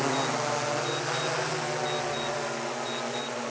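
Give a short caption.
A quadcopter drone's propellers whirring as it comes in to land close by.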